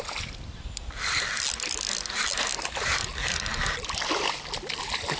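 Water splashing and sloshing as a hooked smallmouth bass thrashes at the surface during the fight, with scattered sharp clicks and splashes throughout.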